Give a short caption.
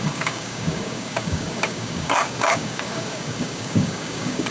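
Rubik's Cube layers being turned by hand: faint, irregular plastic clicks.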